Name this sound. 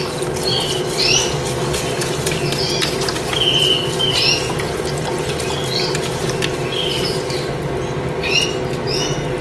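canary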